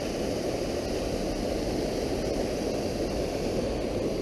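Steady rush of creek water running over rocks.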